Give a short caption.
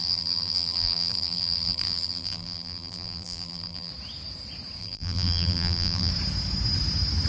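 Insects droning in one steady high-pitched tone.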